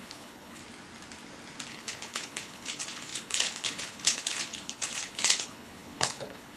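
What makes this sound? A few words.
puzzle cube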